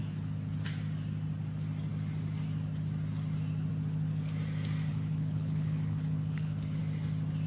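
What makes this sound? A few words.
machine hum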